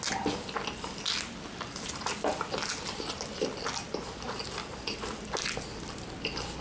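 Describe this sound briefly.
Close-miked chewing and biting of crispy fried chicken coated in chili sambal, with irregular sharp crunches throughout.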